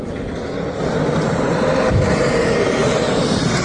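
Traxxas RC monster truck driving on gravel, its motor whining up and down in pitch, with one low thump about two seconds in.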